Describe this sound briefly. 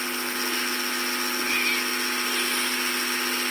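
Steady electrical hum, a low tone with a few overtones, over a faint hiss: the background of the audio line with nobody speaking.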